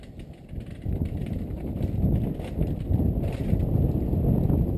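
Downhill mountain bike rattling and clattering over a rough, rocky dirt trail, picked up by a helmet-mounted camera, with a few sharper knocks; it gets louder about a second in.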